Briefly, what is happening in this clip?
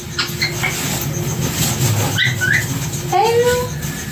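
Indian ringneck parakeet giving several short calls that glide up and down in pitch, over a steady low hum.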